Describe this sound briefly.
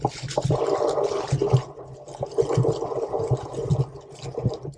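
Muffled, irregular knocking and rumbling from a mounted camera jolting as it travels over rough grass.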